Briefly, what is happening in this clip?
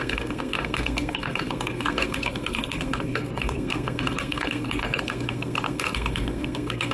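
Continuous fast typing on a KBD67 Lite R3 mechanical keyboard fitted with lubed Gateron Ink Black linear switches, a Darling switch on the space bar and Olivia-style keycaps, with short pauses now and then. A faint steady low hum runs underneath.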